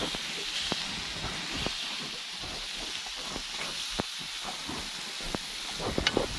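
Raw lamb chops sizzling on the hot grill plate of a portable gas cooker: a steady hiss with many small crackles as the meat is laid on.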